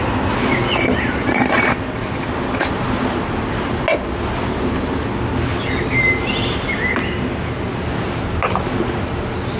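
Sharp clicks and knocks, about seven at irregular intervals, as small hard orgonite pieces (resin cast with metal shavings) and aluminium tubes and cups are picked up, handled and set down against each other; the loudest comes about four seconds in.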